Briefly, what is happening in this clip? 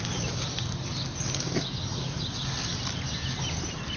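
Hands pressing and scooping dry sand-cement powder in a plastic sieve basket, giving a soft gritty rustle.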